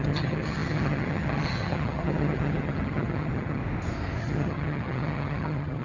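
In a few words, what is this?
vehicle engine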